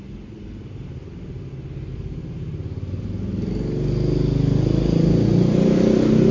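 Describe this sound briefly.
A motor vehicle passing by.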